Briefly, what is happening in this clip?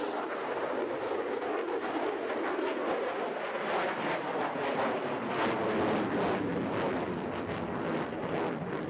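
Lockheed Martin F-35 jet fighter's single turbofan engine passing overhead at display power, a loud steady jet noise.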